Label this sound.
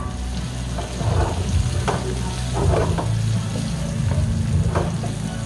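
frying food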